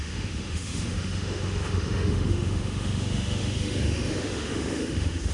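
A motor vehicle's engine passing by: a low steady rumble that swells about halfway through and then eases off.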